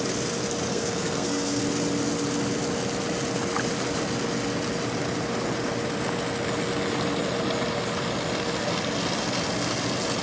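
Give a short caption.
Steady machinery hum with a constant droning tone, typical of a docked lake freighter's running auxiliary machinery.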